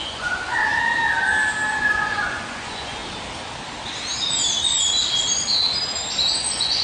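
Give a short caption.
Wild songbirds singing.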